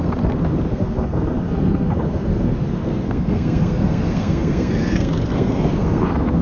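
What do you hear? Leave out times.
Wind buffeting the microphone on a moving two-wheeler.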